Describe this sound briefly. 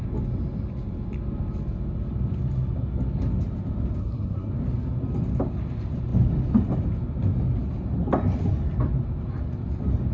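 Cabin noise inside a DB class 612 RegioSwinger tilting diesel multiple unit running at speed.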